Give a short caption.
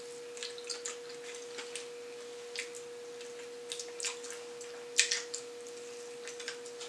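Close-up eating sounds of fried chicken: irregular short clicks, crunches and mouth smacks as the breaded chicken is bitten and chewed.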